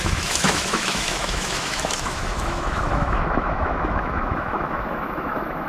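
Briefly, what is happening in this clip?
Small portable gasoline water pump running with a steady rumble, with a few scattered knocks.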